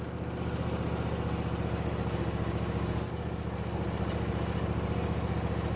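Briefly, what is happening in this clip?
Ferris zero-turn riding mower's engine running steadily as the mower is driven across the lawn.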